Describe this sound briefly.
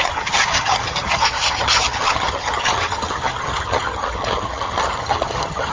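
A pack of dogs on the move close around the listener: panting, with paws and footsteps crunching steadily on a dirt-and-gravel trail.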